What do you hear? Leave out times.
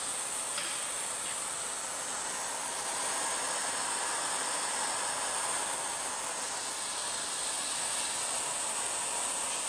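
Steady loud air hiss from the vacuum supply of a manual vacuum lifter with a multi-cup Squid head.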